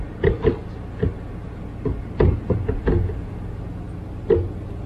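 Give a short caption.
Irregular sharp taps and knocks, about fifteen, unevenly spaced and some in quick pairs, from a bird's feet and bill on a plastic-pipe feeder stand as it shifts about on the perch.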